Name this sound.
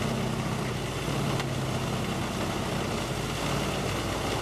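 wood chipper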